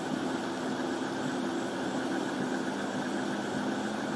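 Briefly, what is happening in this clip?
Steady mechanical hum over a hiss, like a motor running without change.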